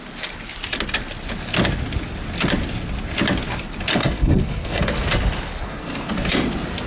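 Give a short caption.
Irregular metal clicks and clunks as an ARK XO 750 jockey wheel is handled in its steel drawbar clamp and the clamp handle is wound tight, over a low rumble.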